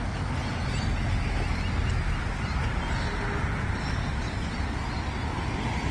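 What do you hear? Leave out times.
Outdoor park ambience while walking: a steady low rumble of wind, scattered short bird chirps, and the walker's footsteps on grass and a dirt path.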